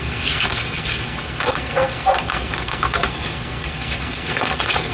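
Irregular short clicks and rustles of a hardcover picture book being handled, growing louder about four seconds in as a page is turned.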